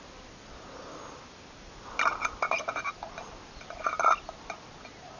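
Metal camp cookware clinking: two short clusters of knocks and rings, about two seconds in and again about four seconds in, as the mug and pot are handled and set on rock.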